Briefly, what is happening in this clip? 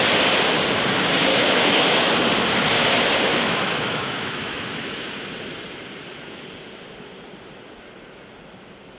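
Passenger coaches of a PKP Intercity train rolling past close by.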